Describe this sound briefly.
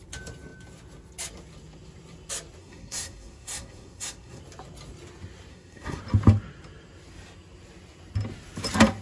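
Scattered sharp clicks.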